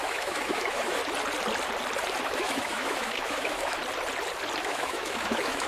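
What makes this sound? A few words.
water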